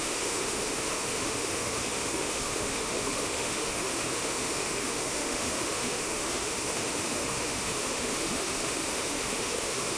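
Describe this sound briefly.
Small cascade of a rocky stream pouring over boulders into a pool: a steady rush of water.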